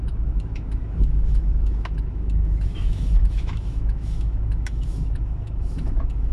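Vehicle driving slowly over a rough, stony road, heard from inside: a steady low rumble with many scattered sharp clicks and knocks from the stones and the jolting.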